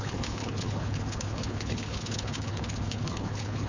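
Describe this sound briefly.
Rain pattering on a moving car's windshield and roof, heard inside the cabin as many small ticks over a steady drone of engine and tyres on wet road.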